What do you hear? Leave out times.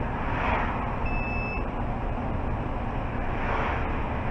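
Mercedes-Benz Citaro G articulated bus cruising at about 45 km/h, its steady engine and tyre noise heard from inside the driver's cab.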